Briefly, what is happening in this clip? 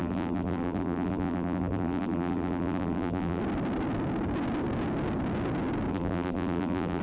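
Dirt bike engine running steadily at cruising speed on the road, with wind rushing over the bike-mounted camera's microphone.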